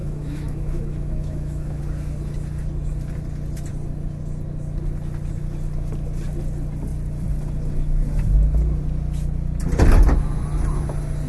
Atlanta, East Lake
MARTA East Lake to North Avenue 10/20/09 0637am
Fulton County, Georgia, United States of America